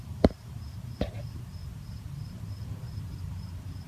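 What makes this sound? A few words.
cricket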